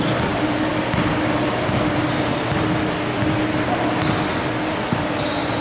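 Basketball being dribbled on a hardwood gym floor, with short high squeaks scattered through and a steady hum from the hall underneath.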